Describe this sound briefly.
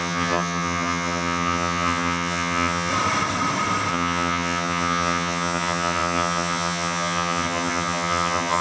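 Diesel engines of heavy crawler excavators running steadily under load as one drags a sunken excavator out of the mud, with a steady high whine over the low engine rumble.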